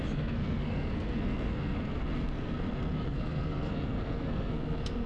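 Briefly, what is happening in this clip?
Airbus A321 at takeoff thrust, heard inside the cabin during the takeoff roll and rotation: loud, steady engine and rolling noise.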